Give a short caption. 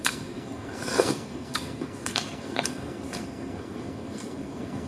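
Close-up eating sounds: a person handling and eating mussels, with scattered sharp clicks of shell and wet mouth smacks.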